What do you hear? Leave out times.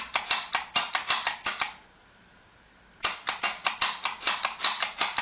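Small contactor clacking in and out as its coil lead is tapped by hand against a switching power supply's terminal.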